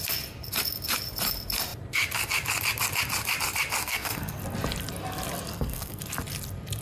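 Pepper mill twisted by hand, grinding black pepper in quick rasping strokes for about two seconds, then a salt grinder grinding for about two seconds more. After that, a quieter soft stirring of a spoon through a moist ricotta and broccoli filling.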